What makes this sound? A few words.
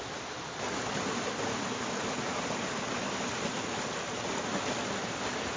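stream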